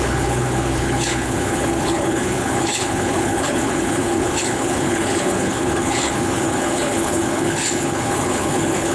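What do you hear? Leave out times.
Hyd-Mech S-20A horizontal band saw running and its blade cutting through metal bar stock: a steady mechanical hum with several held tones and scattered faint ticks.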